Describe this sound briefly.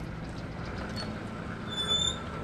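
Diesel engine of a crawler pile driver running steadily at idle.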